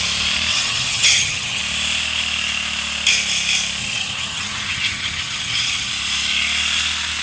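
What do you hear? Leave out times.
Small two-stroke engine of a brush cutter running steadily while clearing weeds, its pitch and strength wavering, with a few sharp ticks.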